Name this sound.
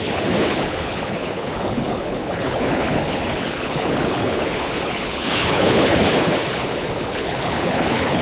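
rushing noise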